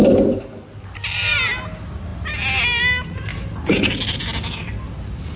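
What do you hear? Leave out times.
Domestic cats meowing while mating.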